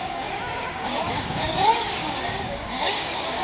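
Several small two-stroke glow engines of 1/8-scale nitro RC buggies buzzing at high revs, their pitch rising and falling as they accelerate and brake around the track.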